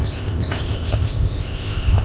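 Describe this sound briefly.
Small flathead screwdriver scraping crusty dried coolant off the alloy thermostat housing's sealing face: a run of short, light scratches, cleaning the surface so the new thermostat and O-ring will seal.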